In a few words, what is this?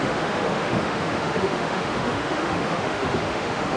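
stream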